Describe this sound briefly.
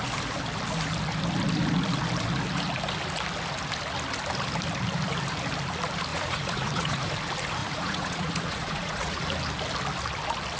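Shallow creek water running steadily, with water sloshing in and out of a plastic gold pan as it is dipped and shaken in the current to wash off light sand, and a few faint clicks of gravel in the pan.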